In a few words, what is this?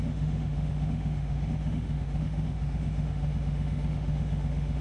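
motorcycle engine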